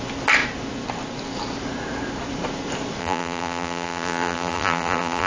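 Light, scattered clicks and ticks of old gasket material being picked and scraped off an oil cooler's mating surface, with one sharper click a little under half a second in.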